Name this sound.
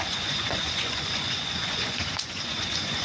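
campfire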